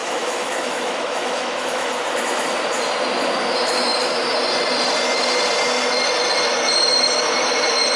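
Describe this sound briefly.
Passenger train running into the station.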